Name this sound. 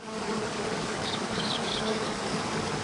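waterfall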